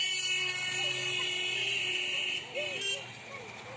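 A loud vehicle horn: one long blast of about two and a half seconds starting just after the start, then a short second toot.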